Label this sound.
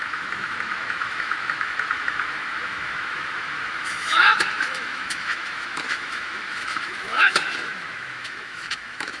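tennis ball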